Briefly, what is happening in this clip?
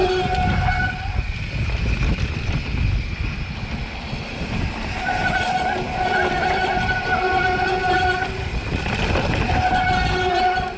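Mountain bike on a fast rocky descent, with wind and tyre rumble throughout. Over it.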